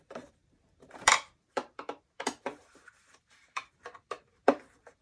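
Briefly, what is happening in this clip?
Screws inside a Ridgid K9-204 drum being tightened by hand with a tool, snugged down rather than forced.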